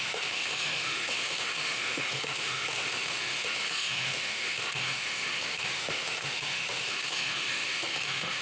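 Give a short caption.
The small battery-powered motor and gear mechanism of a paper-craft Wani Wani Panic crocodile whack-a-mole toy, running with a steady whir and a stream of clicks and rattles as the crocodiles pop in and out, mixed with taps of a small toy hammer.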